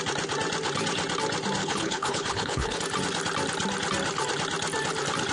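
Small motor of a DIY model machine running steadily with a fast, even clatter, with one low thump about two and a half seconds in.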